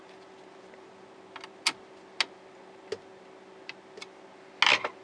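Scattered sharp metal clicks and taps of a screwdriver driving a small screw into an LCD monitor's inverter board and the board knocking against the metal panel frame, with a louder clatter near the end. A steady low hum runs underneath.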